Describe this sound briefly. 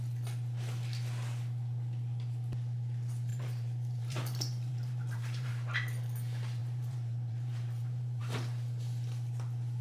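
A steady low hum throughout, with scattered rustles and clicks as travel bags are handled and set onto a rolling suitcase.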